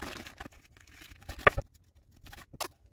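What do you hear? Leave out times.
Masking tape being pulled off the roll, torn and pressed down by hand, in short irregular bursts of rustling and tearing with a few sharp clicks in between.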